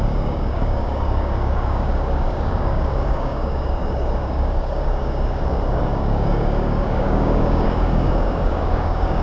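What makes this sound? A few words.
motorcycle engine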